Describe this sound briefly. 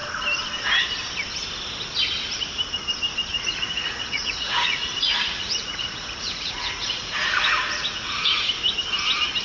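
Forest ambience: assorted birds chirping and calling, with several rapid trills, over a steady high insect drone.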